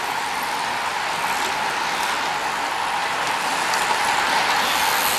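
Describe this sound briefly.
A large bunch of road bicycles riding past close by: a steady whir of tyres on asphalt and freewheels.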